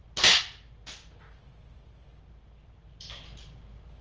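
.177-calibre air gun firing a pellet at the target: one sharp crack about half a second in and a smaller sharp knock just after. A short, softer clatter follows near the end.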